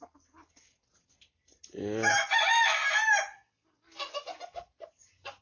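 A game fowl rooster crows once, about one and a half seconds in, a call lasting under two seconds, followed near the end by a run of short clucks.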